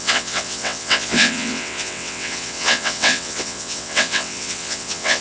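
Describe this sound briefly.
Foam darts being pushed one by one into a clear plastic Nerf dart magazine: scattered light plastic clicks at irregular intervals.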